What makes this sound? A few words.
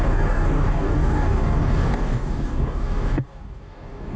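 truck engine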